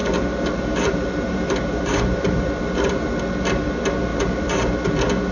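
Commodore Amiga 2000's internal 3.5-inch floppy drive reading a disk: the read head steps across the tracks in irregular sharp clicks, about three or four a second, over a low steady hum.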